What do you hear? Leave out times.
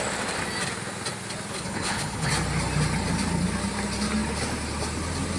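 Diesel engine of a loaded Mitsubishi Canter truck pulling away. It is loud as the truck goes past close by.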